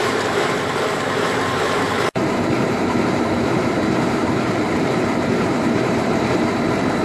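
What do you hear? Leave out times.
Pillow-shaped core-filled snack cutting machine running on a production line.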